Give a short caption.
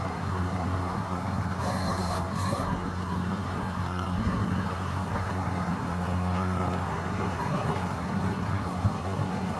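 Twin Yamaha 150 four-stroke outboards idling steadily on their first run after the boat sank and the engines were flushed out.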